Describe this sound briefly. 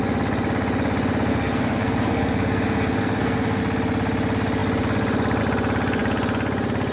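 Engine of a pompong fishing boat running steadily, at an even pitch throughout.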